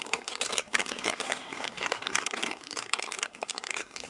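Small clear plastic bag crinkling in the hands as it is opened and handled, a steady stream of irregular crackles.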